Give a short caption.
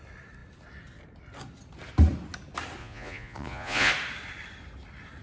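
Hands working over a chainsaw engine.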